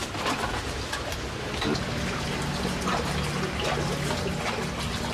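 Steady running water, like a tap pouring into a basin, with a few faint knife taps on a wooden chopping board as a snakehead fish is cut. A low hum joins about one and a half seconds in.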